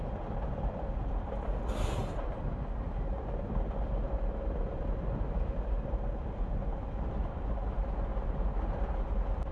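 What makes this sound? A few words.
train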